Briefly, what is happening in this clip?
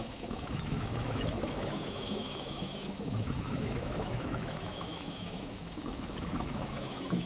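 Scuba diver breathing through a demand regulator, heard from inside an underwater camera housing.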